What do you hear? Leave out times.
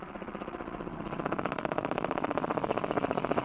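Robinson R44 Clipper II helicopter flying over, its two-blade main rotor making a fast, even chop.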